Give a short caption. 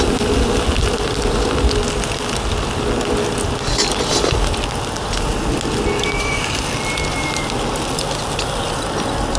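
Chicken wings sizzling on a wire grill over a charcoal fire, with scattered crackles and pops.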